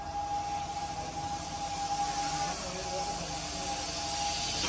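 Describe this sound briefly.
Plastic-processing machinery running with a steady whine and hum.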